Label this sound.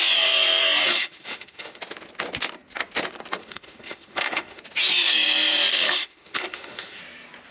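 press tool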